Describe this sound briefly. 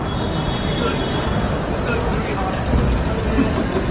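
City street at night: steady traffic rumble under the chatter of passersby.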